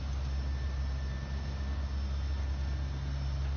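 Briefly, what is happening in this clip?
Steady, loud drone of a NOAA hurricane hunter aircraft's engines and airflow heard inside the cockpit, with a deep constant hum and a few faint steady high tones over a hiss of noise.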